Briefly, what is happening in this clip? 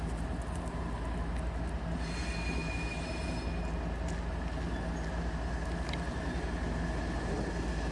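CSX diesel-electric locomotive approaching at low speed, its engine a steady low rumble that slowly grows louder.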